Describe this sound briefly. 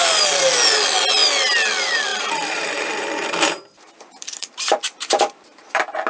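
Brushless cordless angle grinder running steadily at speed with a steady whine while a twist drill bit is sharpened against its abrasive disc.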